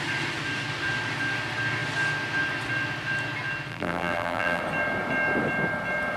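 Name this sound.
train horn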